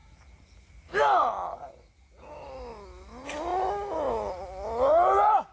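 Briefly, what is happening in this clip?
A man's drawn-out roaring groans with wavering pitch, in three outbursts.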